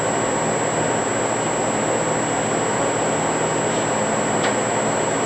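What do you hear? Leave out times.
Steady hiss of background noise with a faint constant high whine.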